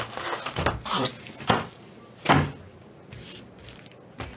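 Cardboard box of trading-card packs and foil-wrapped packs handled on a table: several sharp knocks, the loudest about halfway through, with light rustling between them.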